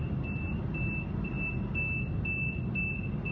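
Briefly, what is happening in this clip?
Door-closing warning beeps on a Sydney Millennium (M set) double-deck train.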